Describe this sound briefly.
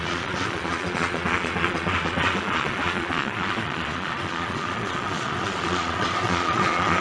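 Freight train tank cars rolling past, their steel wheels clicking over rail joints.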